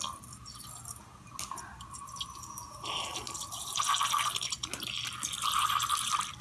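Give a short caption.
Plastic laboratory wash bottle squeezed in short pulses, squirting water into glass beakers onto solid glycine and nickel chloride.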